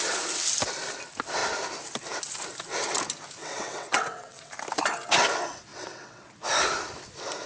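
A mountain biker breathing hard, heavy panting close to the microphone after a crash, with a few sharp clicks and knocks in between.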